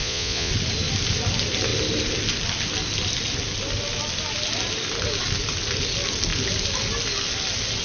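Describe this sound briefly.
Splash pad ground fountains spraying water and pattering onto wet pavement, a steady hiss.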